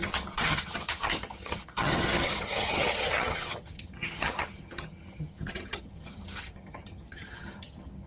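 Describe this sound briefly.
Paper rustling and light clicks and taps as sheets and strips of paper are handled and a plastic deckle-edge tear ruler is set down and slid on a cutting mat.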